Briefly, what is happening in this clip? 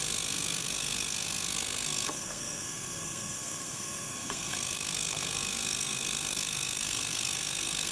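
Small ultrasonic cleaner and a small gear pump circulating its water, running together as a steady electric buzz with a high hiss.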